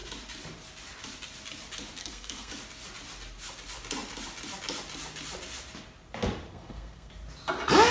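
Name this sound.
orbital sander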